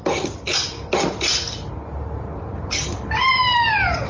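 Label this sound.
cat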